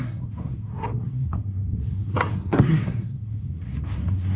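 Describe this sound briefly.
Scattered clicks and knocks of hand tools and car parts being handled during clutch master cylinder work, over a steady low hum.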